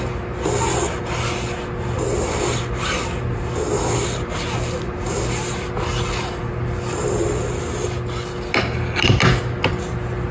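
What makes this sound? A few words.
hand plane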